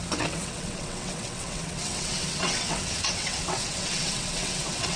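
Sliced snake gourd sizzling steadily in a hot kadai, cooking in its own juice drawn out by salt with no water added. A metal spoon stirs it and clicks against the pan a few times, loudest about three seconds in.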